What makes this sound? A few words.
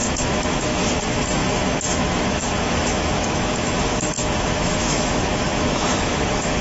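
plastic bracelet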